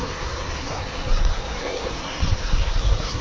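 Outdoor background: a steady low rumble of wind and handling on the microphone, with a couple of soft thumps, as the camera is carried around the car. Three faint short whistle-like notes and a few faint chirps sound in the distance.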